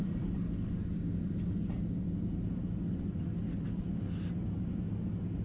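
Cabin noise of a Boeing 737-700 in flight: the CFM56-7B turbofan engines running with a steady, even low hum over a haze of air noise, heard from a window seat beside the engine.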